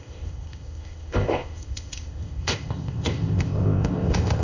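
Small metal clicks and taps from nuts being started by hand onto mounting studs and handled against the parts, a few sharp clicks spaced irregularly over a steady low hum.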